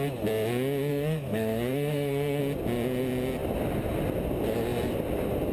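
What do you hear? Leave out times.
Gas Gas EC enduro motorcycle engine heard from the rider's seat, revving up and falling back over and over as the throttle is worked over rough grass.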